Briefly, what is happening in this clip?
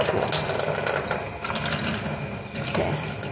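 Kitchen tap running into a sink while dishes are rinsed by hand.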